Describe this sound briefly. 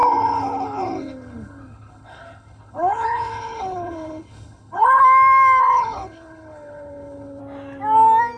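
Two male cats caterwauling at each other in a fight standoff: long, wavering yowls that rise and fall, one voice higher and one lower, often overlapping. They come in repeated bouts with brief pauses between them.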